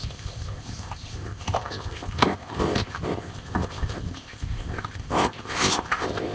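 Cow eating ripe mangoes from a plastic tub: irregular wet crunches and clicks of chewing and mouthing the fruit, with a longer noisy burst about five seconds in.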